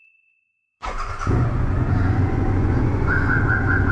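A single high ringing ding fades out, followed by a moment of silence. About a second in, a Suzuki V-Strom's V-twin motorcycle engine cuts in, idling steadily, with a short run of rapid high beeps near the end.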